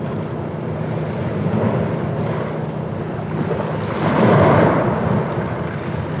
Medveja, Medveja, waves@beach
waves washing the beach in Winter time.